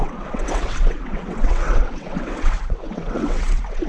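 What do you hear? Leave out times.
Water sloshing and splashing over and over as someone moves through shallow pond water, with wind on the microphone.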